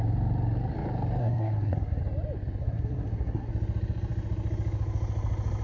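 Motorcycle engine running at low speed. A steady low hum gives way about two seconds in to a fast, even put-put of separate firing pulses.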